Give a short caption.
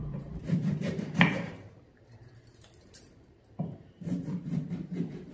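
Kitchen knife cutting lemons on a wooden chopping board: scattered knocks of the blade on the board.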